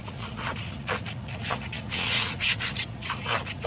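The fine tip of a glue applicator bottle scratching along the paper edge of an envelope as a bead of glue is laid down, in several short strokes over a steady low hum.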